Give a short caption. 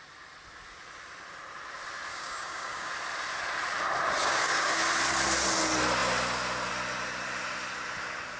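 A car driving past on a wet road: its tyres hiss on the wet asphalt under a low engine hum.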